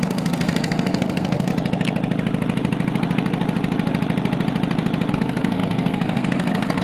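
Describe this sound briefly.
Small inboard engine of a flood-relief boat running steadily under way, with a fast, even thudding beat.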